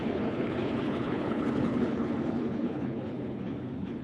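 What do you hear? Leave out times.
Victorian T and S class diesel-electric locomotives.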